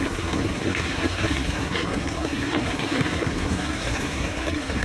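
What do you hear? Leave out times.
Mountain bike riding: steady rolling noise of the tyres with wind on the microphone, and frequent small clicks and rattles from the bike over the rough surface.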